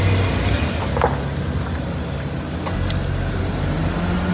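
Car engine idling steadily, its pitch stepping up slightly near the end, with one sharp click about a second in.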